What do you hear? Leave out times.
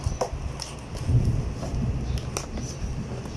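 Cardboard shipping box being opened by hand: its flaps rustling and scraping, with a few sharp clicks and soft thumps as the box is handled.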